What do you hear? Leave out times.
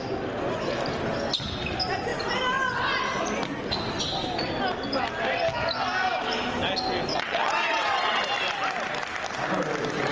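A basketball bouncing on a hardwood gym floor during play, amid the continuous chatter and calls of players and spectators in a large gym.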